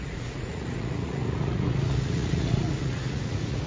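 Street traffic with a motorbike engine growing louder from about one and a half seconds in as it comes up and passes.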